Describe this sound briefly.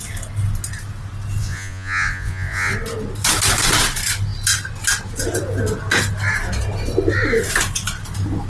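Domestic pigeons cooing in a loft, repeated low rolling calls, with short higher bird chirps in between and a steady low hum underneath.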